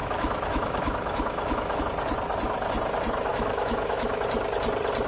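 Diesel engine of a 1997 Daewoo concrete mixer truck idling steadily, with an even knocking pulse of about five beats a second.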